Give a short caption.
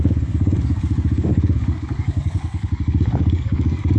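Dirt bike engine running steadily while riding, easing off briefly a few times.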